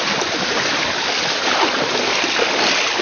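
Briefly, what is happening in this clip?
Floodwater sloshing and splashing steadily as people wade through it beside an inflatable boat.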